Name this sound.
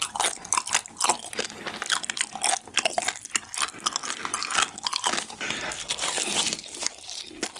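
chewing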